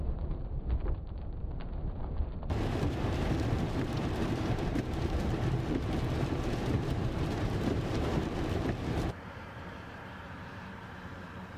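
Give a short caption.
Thunderstorm sounds at night.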